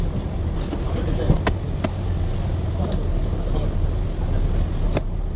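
A few sharp plastic clicks as a trim tool pries along a Volvo V60 door panel, working its retaining clips loose, over a steady low rumble.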